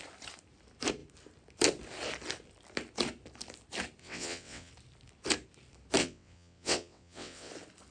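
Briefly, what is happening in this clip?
Fingers poking and squeezing a thick glossy slime studded with small beads: irregular sharp pops and clicks as air pockets in the slime burst, with wet crackling and squishing between them.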